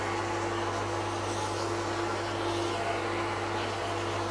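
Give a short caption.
Steady machine drone with a constant hum and an air hiss while a low-pressure powder coating gun, fed from a compressor airline, sprays powder.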